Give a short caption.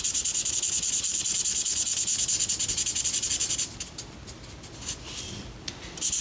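Felt-tip marker scratching on paper with quick back-and-forth strokes as the petals are coloured in. The strokes come in three spells.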